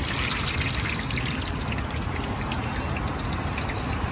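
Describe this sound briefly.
Batter-coated boiled eggs (egg bondas) deep-frying in a large kadai of hot oil.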